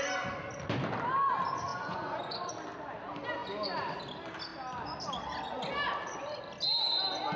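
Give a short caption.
A basketball being dribbled and bounced on a hardwood gym floor during play, with players' and coaches' voices calling out throughout.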